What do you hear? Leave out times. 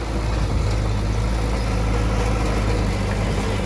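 Komatsu D20A bulldozer's diesel engine running steadily, swelling louder and easing off in several long stretches as it works.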